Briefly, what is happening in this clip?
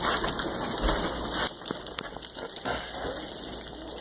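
Steady rain falling, an even hiss with scattered small ticks.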